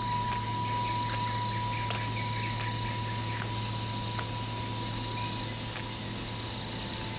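Eerie horror-film ambience: a steady high tone slowly fading over a low hum, with insect-like chirping and a few scattered faint clicks.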